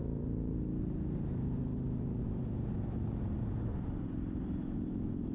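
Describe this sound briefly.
Engine of a vehicle driving a winding road.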